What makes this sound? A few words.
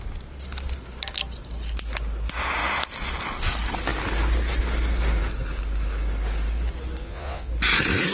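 firework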